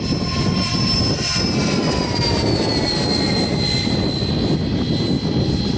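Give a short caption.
Freewing Messerschmitt Me 262 RC jet's twin electric ducted fans whining in flight, the pitch wandering up and down with throttle and passes.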